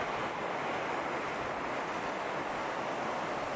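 Steady rush of breaking surf and churning white water, with wind buffeting the microphone.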